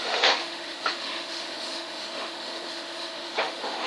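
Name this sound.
paper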